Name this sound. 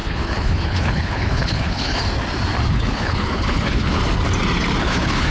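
outdoor ambience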